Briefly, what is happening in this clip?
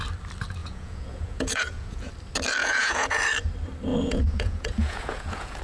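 Stone pestle pounding garlic in a stone mortar.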